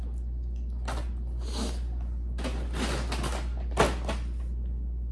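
Cardboard food carton being handled and set down on a table: a few short rustles, then a sharp knock about three and a half seconds in. A steady low hum runs underneath.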